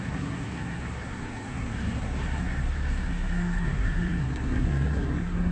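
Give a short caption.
Ceiling fan running at high speed while wobbling on its downrod: a steady rush of air and motor hum over an uneven low drone that shifts in pitch.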